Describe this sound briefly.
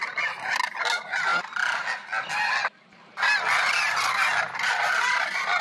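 A large flock of cranes calling together.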